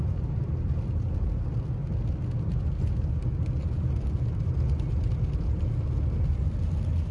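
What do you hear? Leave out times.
Steady low rumble of a car being driven, its engine and tyre noise heard from inside the cabin.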